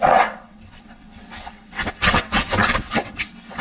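Tarot cards being shuffled and a card drawn: a short rustle just after the start, then a quick run of card snaps and rubs from about two to three seconds in.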